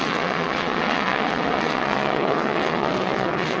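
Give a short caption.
Dassault Rafale fighter jet's twin Snecma M88 turbofans in afterburner, heard as a loud, steady jet noise as it climbs away.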